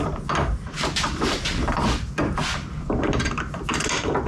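Irregular clicks, taps and light knocks, several a second, from a 5-inch round convex mirror and its cage mount being handled and positioned by hand.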